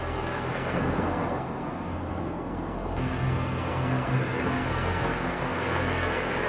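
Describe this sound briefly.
Road traffic on a city street: several cars pass one after another, each swelling and fading, over a low engine hum.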